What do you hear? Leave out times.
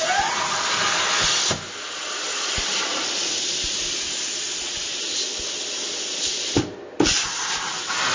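Plasma cutter torch on a CNC table cutting eighth-inch steel plate: a loud steady hiss of the arc and air jet.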